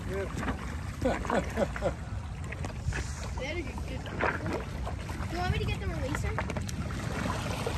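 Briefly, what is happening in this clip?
Shallow water splashing and sloshing over cobbles as a soupfin shark is worked in at the water's edge, with a few sharp splashes and knocks. Wind rumbles on the microphone and voices talk faintly.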